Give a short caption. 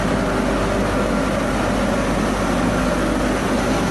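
Shot blasting machine running continuously as steel fire extinguisher cylinders pass through it: a loud, steady industrial din with a constant hum under it.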